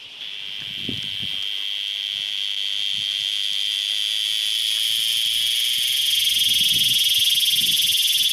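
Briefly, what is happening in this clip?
Cicada singing: a loud, steady, high-pitched buzz from its tymbals.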